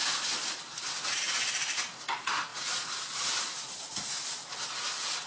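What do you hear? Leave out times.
Eurasian magpie chattering: harsh, rasping rattles in rough surges, the call a magpie gives when mobbing a raptor.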